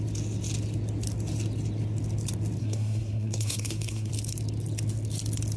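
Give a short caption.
A dried okra pod being broken open and handled by hand, with dry crackling and rustling and many small clicks from the pod and its seeds, over a steady low hum.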